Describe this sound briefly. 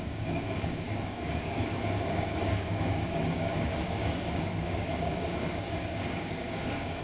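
Recorded subway train running, a steady rumble, played back through speakers in a hall.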